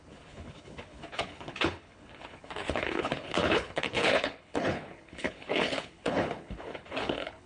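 Latex party balloons being pulled down and handled: rubber rubbing and squeaking in irregular bursts, with three sharp snaps in the second half as the balloons are cut and emptied.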